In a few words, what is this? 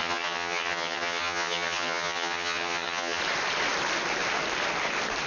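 audience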